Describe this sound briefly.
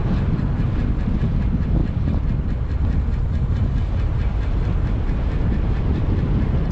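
Loud, steady wind buffeting the microphone of a camera riding on a speed e-bike at speed, mixed with a continuous deep rumble of the tyres over the road surface.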